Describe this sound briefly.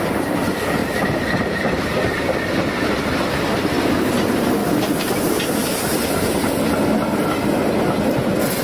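Train of steam locomotives and vintage passenger carriages rolling steadily past close by, wheels clacking over rail joints.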